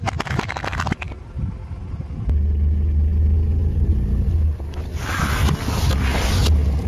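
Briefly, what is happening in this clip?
Played backwards: a car tyre crushing a plastic cup with a rapid run of sharp crackling cracks.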